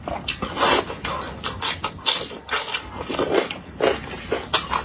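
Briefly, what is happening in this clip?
Close-up eating sounds: a person chewing and slurping rice noodles in spicy broth.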